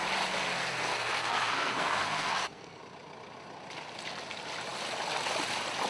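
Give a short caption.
Mercedes-Benz GLK 250 BlueTEC SUV driving through wet mud: its four-cylinder diesel engine running under the noise of tyres churning and splashing.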